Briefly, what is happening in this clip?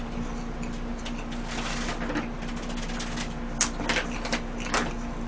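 Paper burger wrapper crinkling and rustling as it is unwrapped and crumpled by hand.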